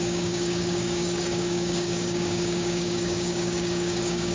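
Water trickling into an ebb-and-flow aquaponic grow bed as it fills around its bell siphon, over a steady low hum.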